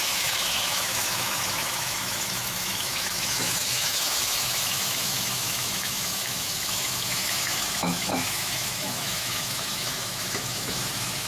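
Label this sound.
frying chicken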